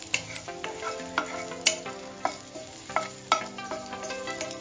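Raisins frying in ghee in a heavy pan, stirred with a spatula that clicks and scrapes against the pan several times.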